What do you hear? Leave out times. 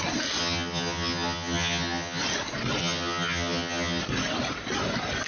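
A wooden stick digging into loose forest soil, a faint, irregular run of scrapes and soft thuds as earth and dry leaves are scratched loose and flicked aside.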